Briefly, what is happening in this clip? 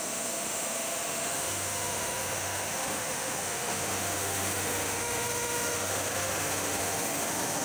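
An engine running steadily at a constant speed.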